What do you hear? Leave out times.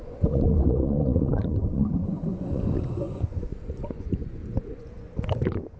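Scuba breathing heard underwater.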